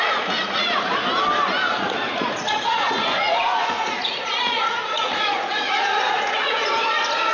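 Basketball game court sound: a ball bouncing on the hardwood floor, sneakers squeaking as players run and cut, and voices calling out around the court.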